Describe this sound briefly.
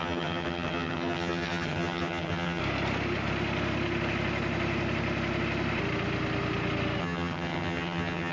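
John Deere 350B crawler dozer's engine running steadily as its steel tracks climb onto stacked wooden timbers.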